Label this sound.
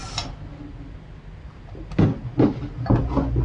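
tire inflator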